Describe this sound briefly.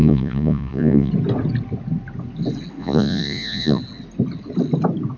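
Water sloshing and slapping against a plastic fishing kayak's hull, with irregular small knocks and clicks of gear and rod while a fish is being fought.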